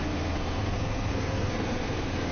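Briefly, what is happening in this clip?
Ashok Leyland 160 hp turbocharged diesel bus engine pulling steadily at highway cruising speed, heard from inside the cabin as a loud, even low drone mixed with road noise, with a thin steady higher tone above it.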